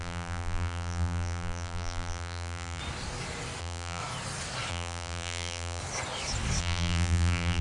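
Small birds chirping, a run of short falling chirps from about three and a half seconds in, over a steady low outdoor rumble. Near the end a louder, uneven low rumble builds.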